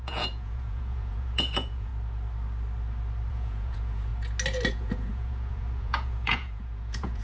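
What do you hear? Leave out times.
A metal spoon clinking and scraping against glass jars as minced garlic is spooned into a mason jar. The clicks are scattered.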